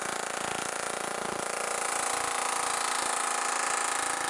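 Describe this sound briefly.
Pneumatic air hammer (rivet gun) hammering, forming the edge flange of a thin aluminium wing rib over a form block.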